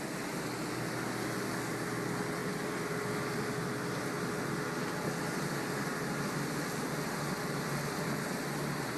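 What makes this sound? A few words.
motorboat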